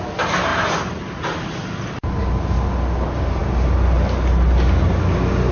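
Noodle-shop ambience, then, after a cut about one and a half seconds in, a steady low rumble from the shop's kitchen around a large pot of noodle soup.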